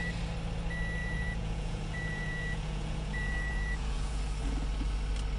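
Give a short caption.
2016 Toyota Camry's 2.5-litre four-cylinder engine starting and running at a steady idle, heard from inside the cabin.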